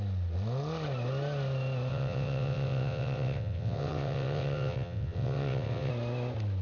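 Off-road 4x4's engine revving. It climbs about half a second in and holds steady revs for a couple of seconds, then drops and picks up again several times before falling off near the end.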